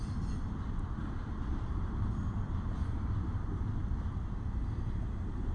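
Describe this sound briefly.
Double-stack intermodal freight cars rolling past a road crossing: a steady low rumble of steel wheels on rail, with a few brief faint squeaks and clanks.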